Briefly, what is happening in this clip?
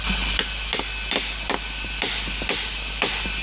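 Bamboo pegs being hammered into a log.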